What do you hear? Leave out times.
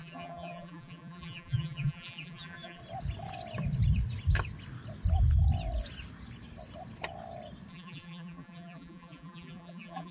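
Birds calling.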